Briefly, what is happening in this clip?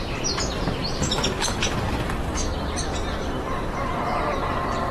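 Outdoor ambience of small birds chirping and calling in quick, scattered notes.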